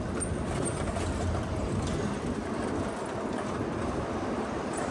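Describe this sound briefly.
Go-karts driving on a smooth concrete floor.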